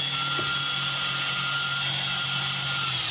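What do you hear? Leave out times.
Brushless motors of a Walkera QR X350 quadcopter, propellers off, running on the bench with a steady high whine.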